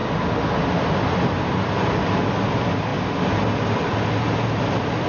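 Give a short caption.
In-cabin sound of a Rimac Nevera R electric hypercar at full throttle at very high speed: a loud, steady rush of wind and tyre noise with the faint whine of its electric motors.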